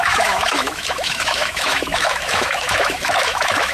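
Cooking oil poured in a steady stream from a plastic jug into a large metal wok, trickling and splashing.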